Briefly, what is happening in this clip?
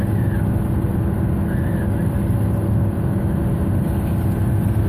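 A tugboat's diesel engines run steadily under load, pushing a loaded barge, with a constant low drone that does not change.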